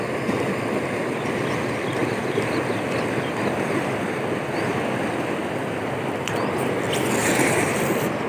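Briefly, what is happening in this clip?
Shallow river water rushing steadily over a rocky bed, with two sharp clicks from the fishing reel and lure being handled.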